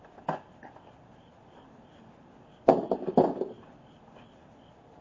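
Handling noise from harvesting potatoes by hand: a single click just under half a second in, then a short burst of crunching knocks about two and a half seconds in, as dried potato vines are pulled and hands work through loose soil in a raised bed.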